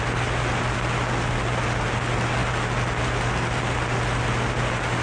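Steady hiss with a constant low hum: the background noise of an old film soundtrack.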